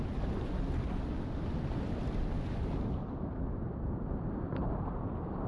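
Whitewater of the Potomac at Great Falls rushing steadily, with wind rumbling on the microphone. A little past halfway the high hiss drops away, and a single sharp knock comes about a second before the end.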